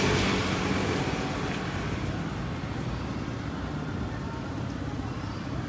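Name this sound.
car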